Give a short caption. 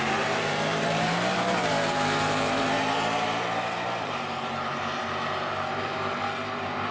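Two drag cars, a red Camaro and a tan mid-1960s Chevelle, launching off the line together at full throttle.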